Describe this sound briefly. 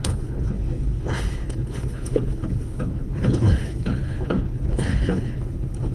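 Hand-threading a plastic hose fitting onto the inlet of a Supco Portablaster coil-cleaning sprayer: scattered clicks and scrapes of plastic on plastic, over a steady low hum.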